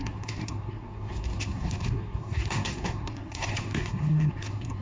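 Match Attax football trading cards being handled: scattered light clicks, taps and rustles of cardboard cards, with one sharper click about four seconds in, over a steady low hum.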